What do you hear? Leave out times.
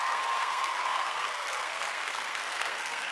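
A single thump.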